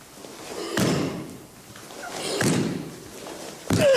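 Three sharp cracks from a karateka's fast kata techniques: the gi snapping and bare feet landing on a wooden floor. They come about a second and a half apart, about a second in, near the middle and just before the end, each ringing briefly in the hall.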